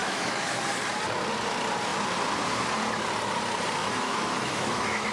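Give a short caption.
Go-kart engines running as karts lap an indoor track: a steady, loud drone with a whine that drifts slightly in pitch.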